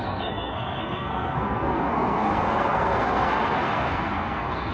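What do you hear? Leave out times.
Linimo HSST maglev train running away along its guideway.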